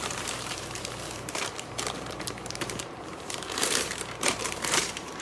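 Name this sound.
plastic wrap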